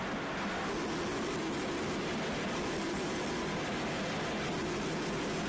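Harsh, lo-fi bestial black metal/noise recording: a dense, unbroken wall of heavily distorted noise at a steady level.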